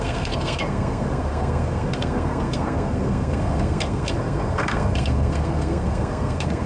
In a street from the high part of Valparaiso, on top of the hill, a dog barking, some others answering far away. Light voices of neighbors and light wind.
Recorded by a MS Setup Schoeps CCM41+CCM8
In a Cinela Leonard Windscreen
Sound Devices 302 Mixer and Zoom H1 Recorder
Sound Reference: 151202ZOOM0008
GPS location isn't exact.